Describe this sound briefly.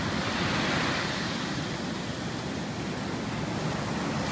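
Ocean surf of 4-to-6-foot waves breaking and washing up the beach: a continuous rushing, with swells of hiss as each wave breaks.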